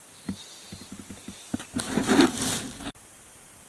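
Handling noise: scattered light clicks and knocks, then a louder rustling scrape that cuts off abruptly about three seconds in.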